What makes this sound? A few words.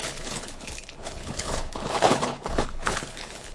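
cereal bag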